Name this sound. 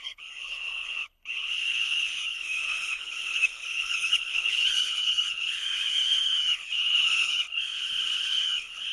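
falcon chick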